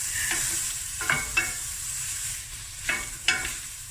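Onions and mixed vegetables frying in butter in a stainless steel pan, with a steady sizzle, stirred with a wooden spoon that scrapes across the pan several times. The onions are sweating down.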